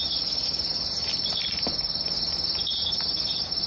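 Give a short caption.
Insects trilling in a steady, high, continuous chorus, with a few faint soft ticks scattered through it.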